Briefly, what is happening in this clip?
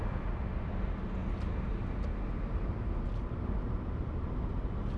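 A car under way: a steady low rumble of engine and road noise.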